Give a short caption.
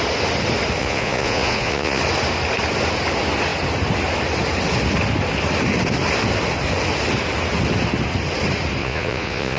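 Wind buffeting the microphone over the steady rush of sea water along the hull of a moving boat, with gusts rising and falling.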